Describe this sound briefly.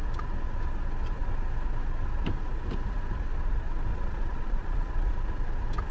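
Steady low rumble of a car on the move, heard from inside the cabin.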